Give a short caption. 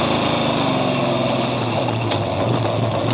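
Superstock speedway car's engine, heard from inside the cockpit, running at low, steady revs.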